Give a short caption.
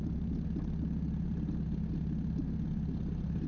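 2005 Harley-Davidson Softail Springer Classic's Twin Cam 88B V-twin engine running steadily under way.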